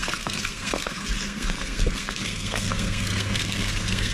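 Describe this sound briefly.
Water trickling and splashing from a swimming pool's fountain, over a steady high chirring of night insects.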